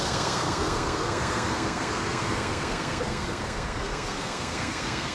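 Steady wash of surf on a beach, with wind blowing across the microphone.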